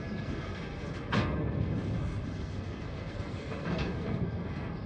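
Freight train boxcars rolling past on the rails, a steady low rumble of wheels, with one sharp bang about a second in.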